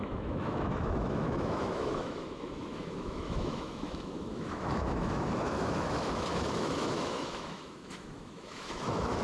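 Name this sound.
ocean waves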